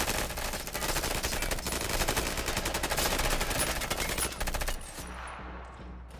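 Sustained automatic rifle fire from several guns at once, rounds striking an armored SUV. The shooting stops about five seconds in, leaving a low rumble.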